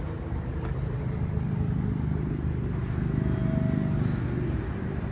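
A vehicle engine running with a steady low rumble that swells a little in the middle.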